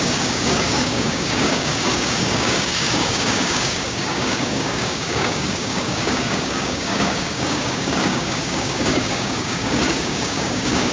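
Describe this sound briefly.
BS & Sons bolt head trimming machine running, its ram trimming bolt heads in a steady, rapid clatter of metal knocks.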